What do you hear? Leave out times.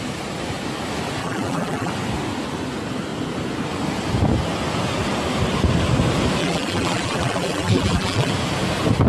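Hurricane wind blowing hard and steadily, building slowly in strength, with low gusts buffeting the microphone.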